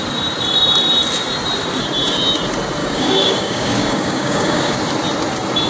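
Steady road noise and passing traffic heard from inside a moving car, with a few faint, short high-pitched tones now and then.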